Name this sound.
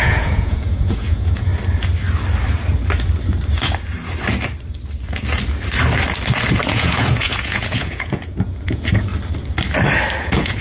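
label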